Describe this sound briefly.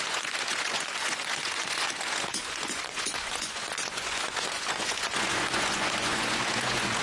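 Steady rain pattering on the fabric of a pop-up hub tent: a dense, even hiss of drops with many small ticks.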